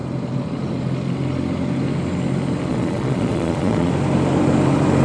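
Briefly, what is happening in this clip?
Fenlow 4w-4wDH diesel-hydraulic miniature railway locomotive approaching with its train.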